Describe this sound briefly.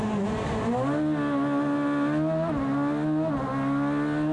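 Fiat 126 racing prototype's engine heard from inside the cockpit. A low steady rumble comes first.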